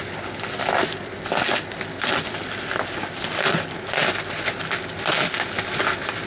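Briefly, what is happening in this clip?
Bubble wrap being pulled and torn off a boxed action figure, crinkling and crackling in irregular bursts, with packing tape being ripped away.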